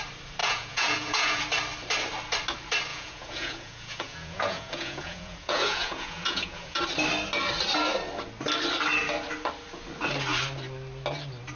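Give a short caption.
Plastic spatula scraping and knocking against a metal wok in irregular strokes as spice paste is stir-fried, with the paste sizzling in the oil.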